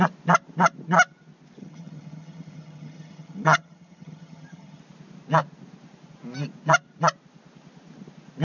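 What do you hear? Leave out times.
Canada geese honking: many short, sharp single honks and clucks.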